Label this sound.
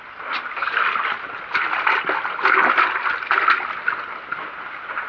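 water splashing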